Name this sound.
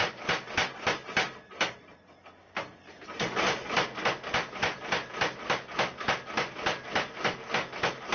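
power hammer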